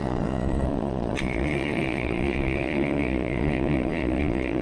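Baitcasting reel (Shimano Curado DC) engaging with a sharp click about a second in, then whirring with a fast even pulse as the handle is cranked to retrieve the lure. Wind rumbles on the microphone underneath.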